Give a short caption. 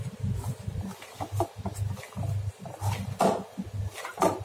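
Hands kneading wheat-flour dough in a stainless steel bowl: soft rubbing and squishing.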